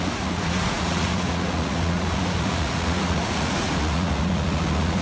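River cruise boat's engine droning steadily under rushing wind and water noise, which swells briefly about a second in and again near four seconds.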